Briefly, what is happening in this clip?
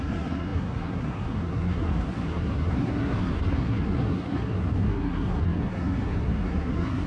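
Heavy earthmoving machine's diesel engine running steadily under load, with a constant low hum.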